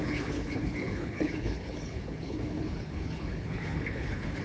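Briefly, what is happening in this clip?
Indian Railways covered freight wagons rolling past close by: a steady, loud rumble of steel wheels on the rails, with a few short clacks.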